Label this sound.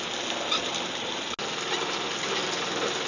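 shower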